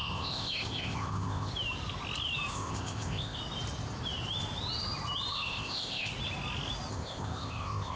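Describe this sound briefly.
Birds chirping and chattering in quick repeated runs of short rising notes, over a steady low background rumble.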